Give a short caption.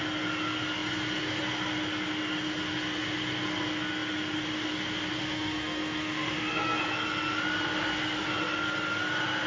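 Aerus (Electrolux) Guardian C135B cylinder vacuum cleaner running steadily with its power head on carpet: a constant hum under a high motor whine that wavers slightly in pitch.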